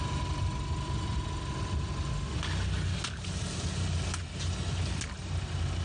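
Car engine idling with a steady low rumble while its tyre presses down on water-filled modelling balloons; four sharp pops in the second half, less than a second or so apart, as balloons burst under the wheel.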